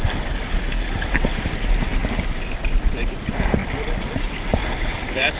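Steady rush of river water with low rumbling wind buffeting the microphone, and a few faint clicks.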